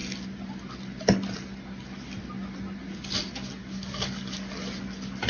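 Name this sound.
plastic bag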